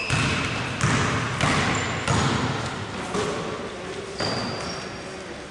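Basketball bouncing on a hardwood gym floor as a player dribbles, about one bounce every two-thirds of a second through the first half, with a few short high squeaks of sneakers on the court.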